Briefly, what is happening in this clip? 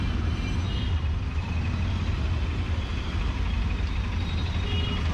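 Congested street traffic: a steady low rumble of idling and slow-moving engines.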